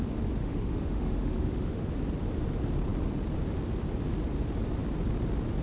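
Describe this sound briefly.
Steady wind rush over a bike-mounted camera's microphone on a moving Suzuki Bandit, with the inline-four engine running underneath.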